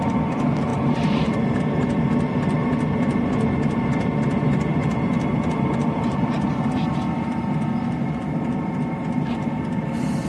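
Eberspacher diesel night heater running steadily through a genuine Webasto/Eberspacher exhaust silencer and a Chinese air intake silencer: an even, low combustion-and-blower noise with faint regular ticks running through it.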